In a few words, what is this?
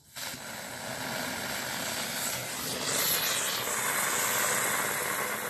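rocket motor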